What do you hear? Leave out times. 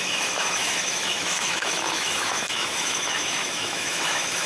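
Crickets and other night insects chirping in a steady, rapidly pulsing chorus.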